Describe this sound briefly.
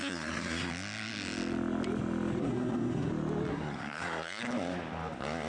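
Motocross bike engines revving, the pitch rising and falling repeatedly as the throttle is worked.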